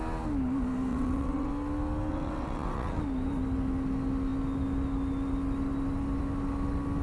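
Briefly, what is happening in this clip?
BMW G 310 R's 313 cc single-cylinder engine with its stock exhaust, heard from the saddle while accelerating.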